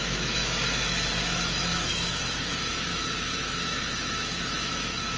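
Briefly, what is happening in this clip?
Spindle of a 1999 Fadal VMC5020A vertical machining center spinning clockwise at a commanded 5000 rpm, a steady running sound with a few steady high tones over a low machine hum.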